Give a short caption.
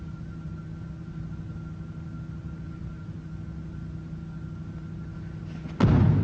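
Steady electrical hum on the soundtrack.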